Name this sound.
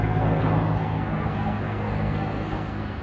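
drone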